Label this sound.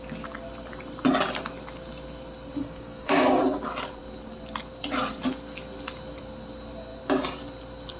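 ladle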